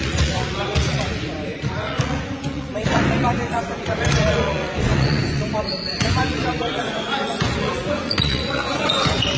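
Basketball bouncing on a hardwood gym floor, with sneakers squeaking briefly a few times and players calling out, echoing in the large hall.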